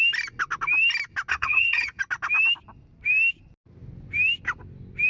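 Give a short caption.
Grey francolin calling.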